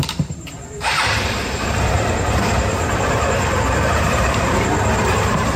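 Vehicle running: a steady rumble and hiss of vehicle noise that comes in about a second in after a couple of clicks, then holds steady.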